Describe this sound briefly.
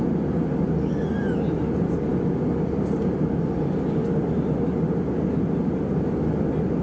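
Steady cabin noise of a jet airliner in flight: the even drone of engines and rushing air heard from a window seat.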